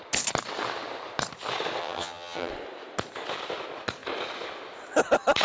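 Shotguns firing at doves from several hunters: about ten sharp shots at uneven intervals, some louder and some fainter, with a quick cluster of shots near the end.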